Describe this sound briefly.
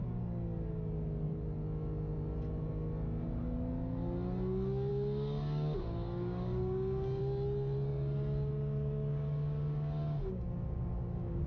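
Sports car engine driven hard on track.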